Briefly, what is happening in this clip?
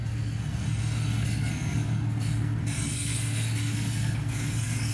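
Diesel locomotive hauling a passenger train past at close range.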